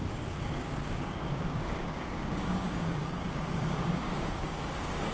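Motorcycle engine running at a steady cruise with an unchanging low note, under a rush of wind noise on the microphone.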